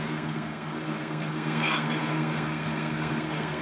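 A cloth wiping a paperback book's cover in quick strokes: a faint rhythmic swishing, about three strokes a second, that thins out in the first second and a half and then picks up again, over a steady room hum.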